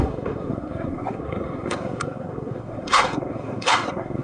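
Spinning reel being cranked steadily on a light shore-casting rod, a low whirr with a fine fast rhythm, broken by a few short sharp knocks, three of them close together in the second half.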